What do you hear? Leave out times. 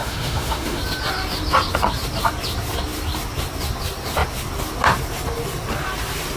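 Scattered sharp clicks and taps of a screwdriver and plastic parts as a wall power socket is wired and screwed onto a plank wall. Chickens and other birds call faintly behind.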